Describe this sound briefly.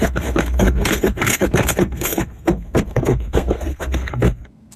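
Hands kneading and squeezing slime: a fast, dense run of sticky pops, clicks and crackles.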